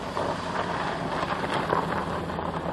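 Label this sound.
truck engine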